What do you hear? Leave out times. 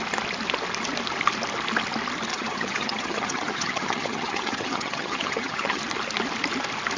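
Shallow rocky stream trickling over stones, a steady sound of running water.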